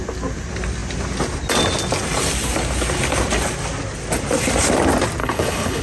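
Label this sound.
rooster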